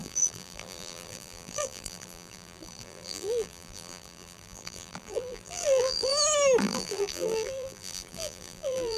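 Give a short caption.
German Shepherd puppies whining in short, scattered calls.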